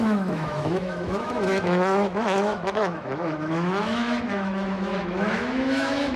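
Drift car engine held at high revs, its pitch rising and falling with the throttle through a slide, over the squeal and hiss of spinning tyres.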